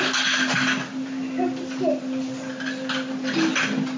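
Children playing on a wooden floor: quick footsteps and small knocks and clatters, loudest in the first second and again near the end, with brief faint child vocal sounds, over a steady low hum.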